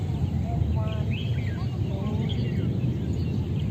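Birds chirping with many short, quick calls over a steady low outdoor rumble.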